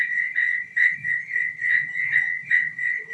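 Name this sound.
calling animal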